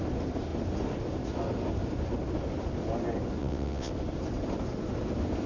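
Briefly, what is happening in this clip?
Cab noise of a GO Transit EMD F59PH diesel-electric locomotive under way: its twelve-cylinder 710 prime mover running, with wheel-on-rail noise and a couple of sharp clicks.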